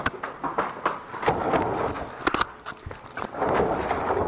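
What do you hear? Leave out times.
Walking with a body-worn camera: irregular footsteps and rustling, rubbing handling noise as the camera shifts against clothing.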